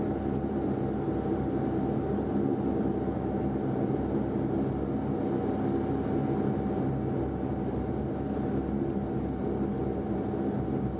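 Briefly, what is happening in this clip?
Saab 340B's General Electric CT7 turboprop engines running steadily while the aircraft taxis, heard inside the cabin: an even drone with a constant high whine over it.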